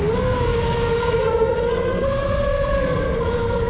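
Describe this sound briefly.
Brushless motors and propellers of an iFlight Nazgul Evoque F5X 5-inch FPV quad whining.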